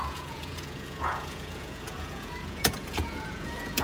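Suzuki Every Wagon DA64W's small turbocharged three-cylinder engine idling with a steady low hum, and a sharp click nearly three seconds in.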